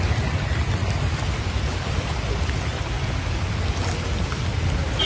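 Steady low rushing noise of fast-flowing floodwater.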